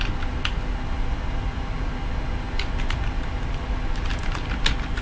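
Computer keyboard being typed on: faint keystrokes in short runs, one cluster about two and a half seconds in and another about four to four and a half seconds in.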